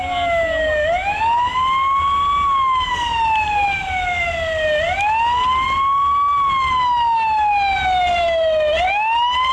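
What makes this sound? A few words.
siren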